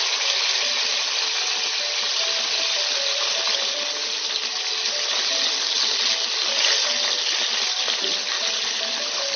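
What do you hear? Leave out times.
Bele (sand goby) fish frying in hot mustard oil in a wok.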